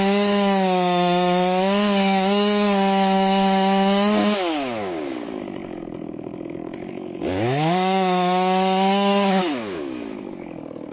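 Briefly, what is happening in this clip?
Gas chainsaw with a long 36-inch bar cutting into a stump. The engine revs and dips, drops to idle.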